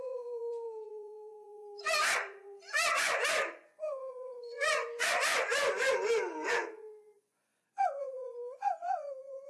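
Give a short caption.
Long, slowly falling howls with a German Shepherd puppy barking over them in quick runs of several barks.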